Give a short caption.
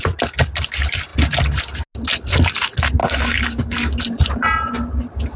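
Sliced squid being tossed with thick red seasoning paste and minced garlic in a stainless steel bowl with a wooden spatula.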